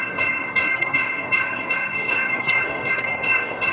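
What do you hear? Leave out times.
A Metra diesel locomotive and its bilevel commuter cars passing at speed.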